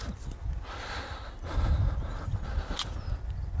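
Soft rustling and scraping of soil and compost being spread by hand around the base of a newly planted blackcurrant bush, over a steady low rumble, with a single sharp click about three seconds in.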